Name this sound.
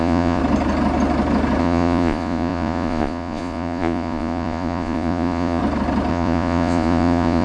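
tractor engine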